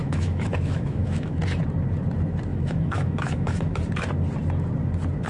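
A tarot deck being shuffled by hand: a quick, irregular run of soft card clicks and slaps, over a steady low hum.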